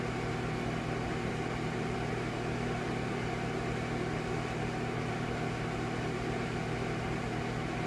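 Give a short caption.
Electric fireplace's flame-effect unit running with a faint, steady low hum and a soft hiss.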